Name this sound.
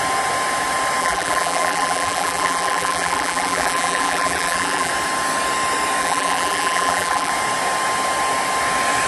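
heat gun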